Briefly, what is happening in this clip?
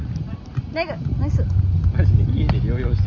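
Beach volleyball rally: players' short shouts and calls.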